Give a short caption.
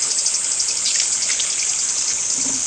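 A chorus of summer insects chirring, a steady high-pitched buzz made of rapid pulses.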